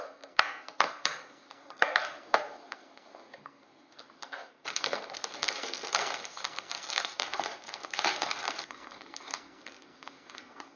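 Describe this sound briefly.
Plastic candy-kit packaging handled and torn open by hand: a run of sharp crackles.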